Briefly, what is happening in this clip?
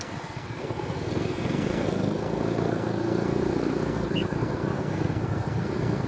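Riding a motorcycle: wind rushing over the microphone with the engine running underneath.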